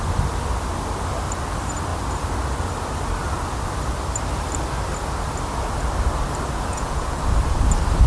Figsbury Ring, Firsdown, UK - 038 Birds, aircraft, dogs
7 February 2017